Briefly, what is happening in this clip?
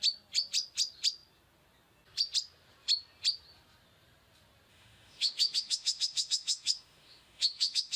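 Female kolibri kelapa sunbird calling hard in bursts of sharp, high chirps, each burst a quick string of notes, some run together fast like a trill, with short pauses between bursts.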